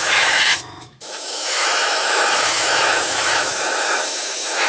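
Airbrush spraying grey primer: a steady hiss of air and paint that breaks off briefly about a second in, then runs on and cuts off near the end.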